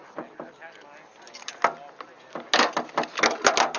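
Pistol cartridges being pressed one by one into a magazine by hand: a lone sharp metallic click, then a quick run of clicks over the last second and a half.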